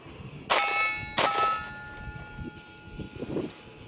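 Two 9mm pistol shots from an Arex Delta M, less than a second apart, each followed by the ringing clang of a steel target being hit.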